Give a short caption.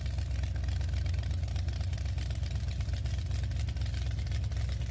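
Hot-rodded 1928 Dodge with an exposed engine and open zoomie headers, running with a deep, steady low rumble as it drives off.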